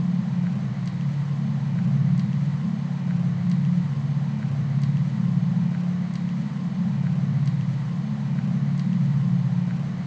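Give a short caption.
A steady low rumbling drone that swells and eases slightly, with no beat or distinct strikes.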